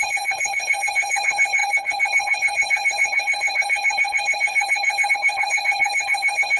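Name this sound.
weather radio alarm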